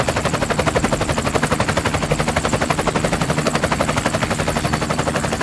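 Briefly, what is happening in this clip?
Helicopter in flight: rotor blades chopping in a rapid, steady beat over the engine's drone.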